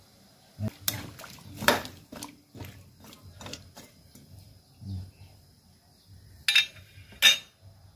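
Metal ladle clinking and scraping against a metal wok while stirring squash in coconut milk, with two sharp taps about seven seconds in. Just before the end a steady bubbling hiss begins as the coconut milk comes to the boil.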